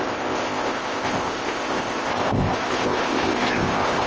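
Canoe paddling along a river, with water washing around the canoe and wind on the microphone; a louder thump a little past halfway.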